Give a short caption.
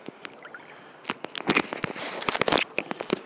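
Seawater splashing, sloshing and gurgling against a camera as it is dunked below the surface and moved through the water, with many sharp crackles and knocks.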